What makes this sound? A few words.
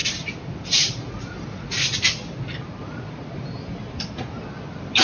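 impact wrench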